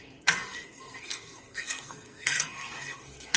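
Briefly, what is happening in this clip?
A metal spoon stirring thick tomato sauce in a stainless steel pot, scraping round the pot and knocking sharply against its side several times.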